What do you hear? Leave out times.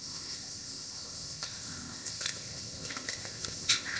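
Steady high chirring of crickets at night, running all through. A few sharp clicks and knocks sound over it.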